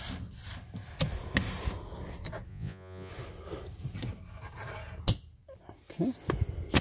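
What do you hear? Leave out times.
Hands rubbing and rustling against plastic trim and wiring while plugging a brake-controller harness into a plastic wiring connector, with scattered clicks.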